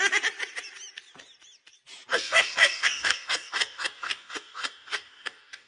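High-pitched laughter: a quick run of short repeated laughs that breaks off briefly about one and a half seconds in and then resumes.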